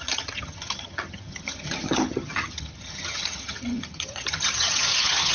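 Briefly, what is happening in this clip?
Rustling and crinkling of the paper headrest cover and hands shifting over skin and hair as a chiropractor positions a patient's head for a neck adjustment, with a few soft clicks.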